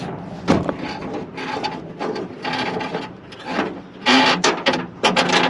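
Choke cable being pushed by hand through a hole in a half-track's dashboard, with a run of short rubbing and scraping noises and a sharp click about a second in. The rubbing comes faster and louder in the last two seconds.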